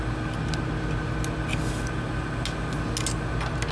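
Scattered light metallic clicks and ticks of a hex key working the screws that hold a 3D printer's extruder block to its aluminium plate, more frequent near the end, over a steady background hum.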